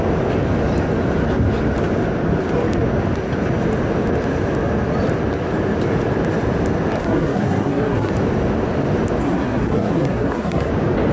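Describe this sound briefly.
New York City Subway D train car running steadily through the tunnel, heard from inside the car: a continuous rumble of wheels on rail with faint clicks.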